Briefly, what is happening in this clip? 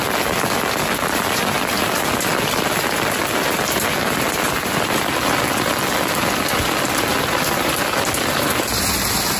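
Steady spring rain falling and pattering on surfaces, a dense, even hiss of drops.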